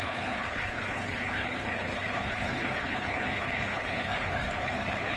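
Boat engine running with a steady, even drone.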